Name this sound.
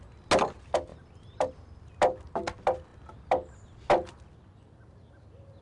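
wood chopping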